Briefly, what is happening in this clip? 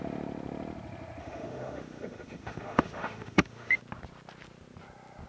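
A Kawasaki KLX140G dirt bike's small four-stroke single-cylinder engine revs up and down on a rocky trail.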